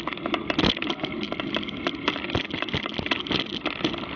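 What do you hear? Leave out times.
Mountain bike ridden over dirt singletrack, heard through a bike-mounted action camera: a steady rumble of tyres and rushing air, with frequent clicks, rattles and knocks as the bike goes over bumps.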